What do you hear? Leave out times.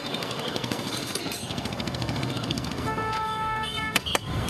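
Steady street traffic noise.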